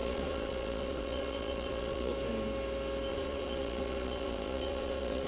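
2008 Haas EC-500 horizontal machining center running with a steady hum and a whine of several steady tones.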